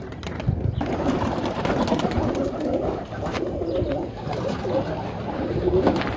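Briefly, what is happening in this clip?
Several pigeons cooing, their low coos overlapping, with a few light clicks.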